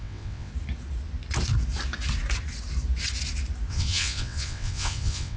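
Cardstock and paper handled and shifted on a table: faint, scattered rustles and light taps, the loudest a little under one and a half seconds in.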